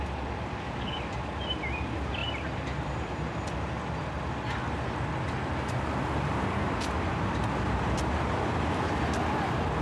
Ave Tunnel, New York, NY, USA - A bird singing in the United Nations front garden.
A bird is singing on top of a tree in the United Nations Headquarters front garden amidst the sound of traffic.
United States